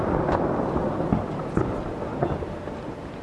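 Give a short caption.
Aerial firework shells launching and bursting in quick succession.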